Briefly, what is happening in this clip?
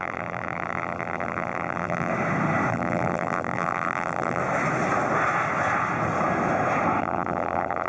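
Boeing 737's twin turbofan engines at takeoff thrust during the takeoff roll.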